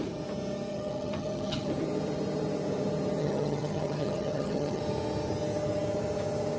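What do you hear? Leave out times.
Plastic bottle-cap injection molding machine running with a steady humming drone.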